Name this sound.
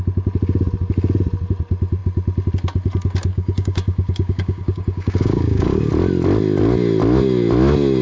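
dirt bike engine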